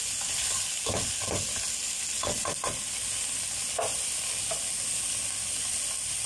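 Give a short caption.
Onions, carrots and sliced hot dogs sizzling as they sauté in a pot, with a spatula knocking and scraping against the pot as they are stirred.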